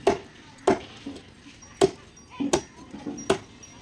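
A heavy curved knife chopping through katla fish steaks on a wooden log block: about five sharp chops at uneven intervals.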